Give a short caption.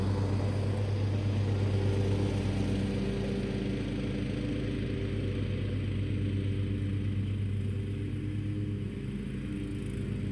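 Zero-turn riding mower's engine running steadily with the blades engaged while mowing grass.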